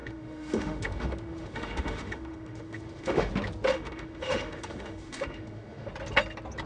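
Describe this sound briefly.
Timber truck's hydraulic log crane setting a grapple-load of logs down on the trailer.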